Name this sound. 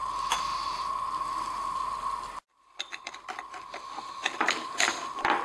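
tongs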